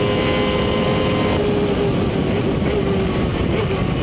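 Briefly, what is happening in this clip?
Onboard sound of a Stohr WF-1 sports racer's engine at high revs under throttle, holding a nearly steady pitch for long stretches with a few gear changes.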